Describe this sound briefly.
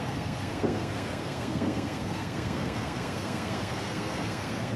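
Choppy sea water churning and sloshing steadily, with wind buffeting the microphone.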